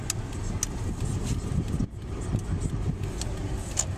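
Steady in-cabin engine and road rumble of a Scion car on the move, with a few light clicks and a brief dip in the noise about two seconds in.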